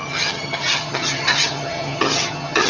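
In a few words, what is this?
trowel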